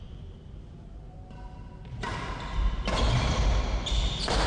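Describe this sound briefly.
Badminton doubles play on an indoor court.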